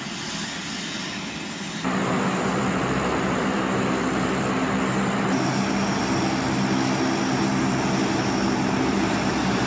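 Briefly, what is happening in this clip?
Lockheed C-130 Hercules's four turboprop engines running on the ground: a steady propeller drone with a deep hum under a high turbine whine.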